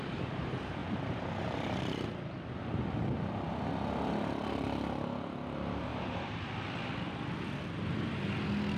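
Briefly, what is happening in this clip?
Motorbike riding through busy street traffic: the bike's engine and road noise with a rushing, wind-like hiss, among other motorcycles and a truck.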